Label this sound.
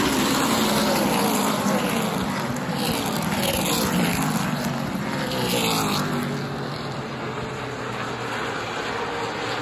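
race car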